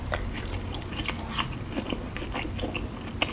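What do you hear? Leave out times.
Close-miked chewing of a soft, creamy fruit piece dipped in white cream: wet, sticky mouth clicks and smacks at irregular intervals, a few louder ones among them.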